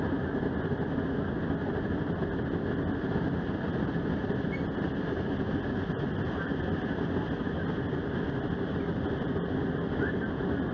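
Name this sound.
steam whistle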